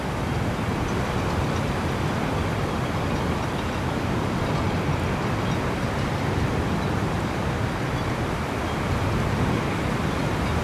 Avenue Michel Crépeau, La Rochelle, France - Entrance channel south quay La Rochelle - 6:27 am
P@ysage Sonore La Rochelle .
4 x DPA 4022 dans 2 x CINELA COSI & rycote ORTF . Mix 2000 AETA . edirol R4pro
Nouvelle-Aquitaine, France métropolitaine, France, 28 April 2020, 06:28